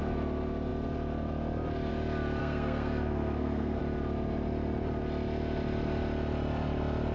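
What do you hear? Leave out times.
ATV engine running steadily under way, heard from on board.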